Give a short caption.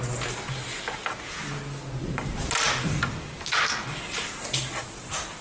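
Carrom striker flicked into the coins on a carrom board.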